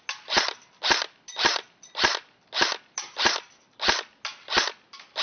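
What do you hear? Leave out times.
Electric AR-style airsoft rifle firing single shots.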